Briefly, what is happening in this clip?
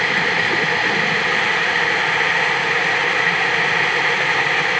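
Steady underwater noise: an even hiss with a low hum beneath it, unchanging throughout, with no breaths, knocks or other distinct events.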